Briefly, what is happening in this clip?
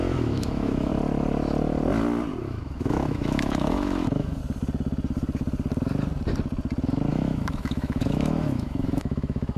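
Yamaha WR four-stroke single-cylinder enduro motorcycle engine running under way, its revs rising and falling continually, with a few brief knocks.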